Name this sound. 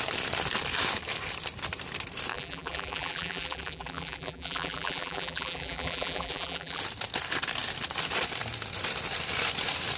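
paper wrapper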